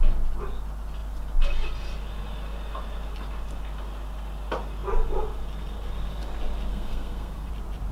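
A few light clicks and taps from a paintbrush being dipped and tapped against the watercolour palette and water pot, over a low steady hum.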